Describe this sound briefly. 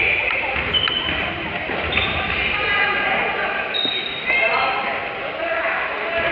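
Basketball bouncing on a hardwood gym court.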